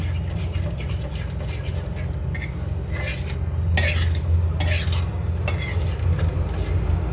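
Metal spoon stirring and scraping a thick curd-and-masala paste in a frying pan: a run of uneven scrapes, louder around four and five seconds in, over a steady low hum.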